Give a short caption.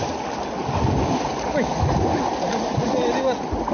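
Water splashing and churning as people wade and thrash through shallow water, with brief distant shouting voices now and then.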